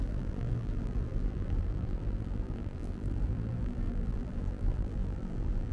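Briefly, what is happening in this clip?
Steady low rumble of city street traffic, with the low hum of a vehicle engine running.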